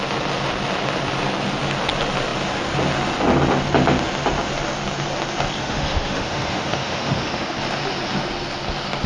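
Ice fountain indoor firework burning on a cake, giving a steady hissing spray of sparks. A few light clicks and knocks sound about one and a half and three and a half seconds in.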